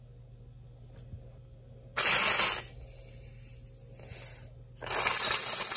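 Squeeze bottle of bacon ranch dressing being squirted, in two noisy bursts: a short one about two seconds in and a longer one of about a second and a half near the end.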